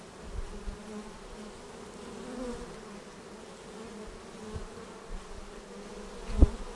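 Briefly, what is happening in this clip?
A honeybee colony buzzing at the hive entrance: a steady, dense hum of many bees, with single bees' buzz wavering as they fly close past. A few brief, louder knocks stand out now and then.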